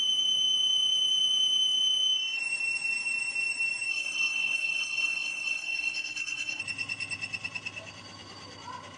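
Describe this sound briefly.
CNC lathe turning a tractor differential case, the cutting tool squealing against the metal with a steady high-pitched whine. The pitch and loudness change abruptly a few times.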